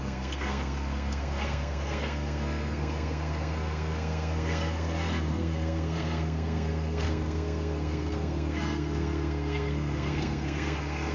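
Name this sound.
van engine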